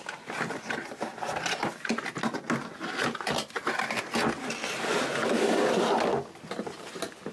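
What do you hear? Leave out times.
Cardboard box being opened and a hard plastic carry case slid out of it.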